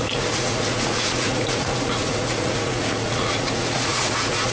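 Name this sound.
cloth rustling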